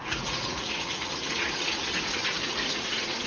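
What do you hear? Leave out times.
Bathtub faucet turned on, water running steadily from the spout into the tub to fill it.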